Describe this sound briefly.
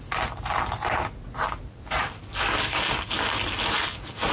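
A clear plastic bag crinkling and small glass pebbles clinking as they are shaken out into a hand and dropped onto a canvas, in short irregular bursts.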